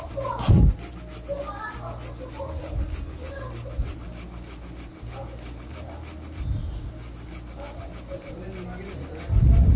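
Rubbing and scraping handling noise from a steel box grater and plate being moved, with a short dull thump about half a second in and a heavier one near the end.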